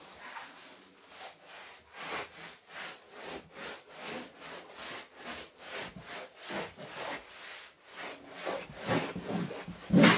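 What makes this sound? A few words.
floor scrubbing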